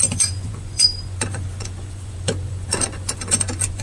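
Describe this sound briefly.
Spanner working a steering track rod end locknut on a mobility scooter: irregular sharp metal clicks and clinks, some with a short metallic ring, with a quick run of clicks late on as it is tightened.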